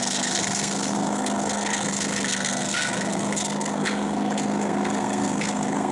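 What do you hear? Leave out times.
Leaf vacuum (leaf loader) running steadily with a constant engine and fan hum, while leaves raked into its suction hose make a few brief rattles.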